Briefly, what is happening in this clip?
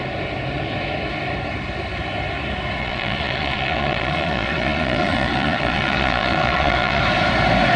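Passenger train running away along the track, with a steady whine of several tones over a low rumble.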